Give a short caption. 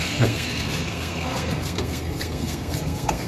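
Gloved hands pressing and spreading minced kebab meat in a round metal baking tray, with a few light clicks and knocks against the tray over a steady hiss.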